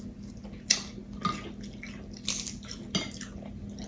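Someone eating snow crab legs close to the microphone: quiet chewing with four sharp cracks and crunches of shell, the loudest about a second in.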